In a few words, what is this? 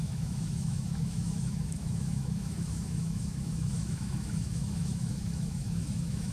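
monkey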